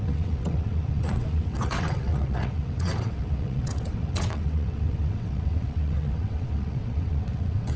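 Light metallic clicks and clinks, bunched in the first half with one more near the end, as the metal action of a partly disassembled air rifle is handled and turned in the hand. A steady low hum runs underneath.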